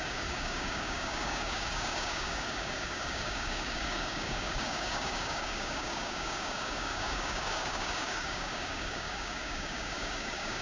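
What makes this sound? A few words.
sea waves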